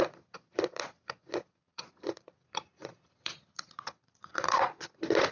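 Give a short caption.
Pieces of a fired clay cup being bitten and chewed.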